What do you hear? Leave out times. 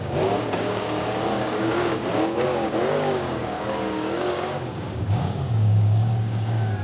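Rock bouncer's engine revving hard and unevenly as it climbs, its pitch rising and falling over and over as the throttle is worked. Several sharp knocks break in along the way.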